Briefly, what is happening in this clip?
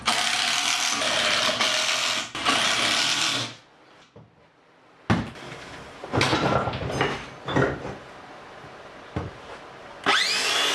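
A cordless driver runs in short bursts, driving screws into a 2x4 frame.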